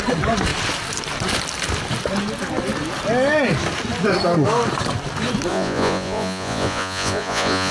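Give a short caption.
Indistinct chatter of a crowd of hikers, with scattered short clicks and knocks of footsteps and gear on a rocky trail.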